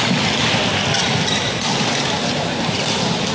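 Badminton rally: a few sharp, spaced racket strikes on the shuttlecock over a faint arena hum that slowly fades.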